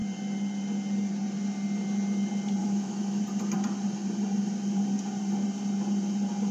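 Metal Master MML 2870 MV benchtop lathe-mill running steadily with its spindle turning. It gives a steady hum with fainter, higher steady tones above it.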